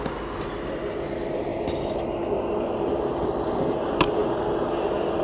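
MIG welding machine switched on and idling before an arc is struck: a steady fan and transformer hum with a constant tone, slowly getting louder, and one sharp click about four seconds in.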